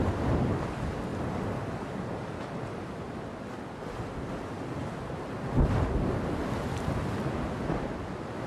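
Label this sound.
ocean waves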